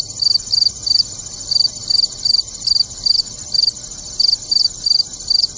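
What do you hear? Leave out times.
Crickets chirping in grass.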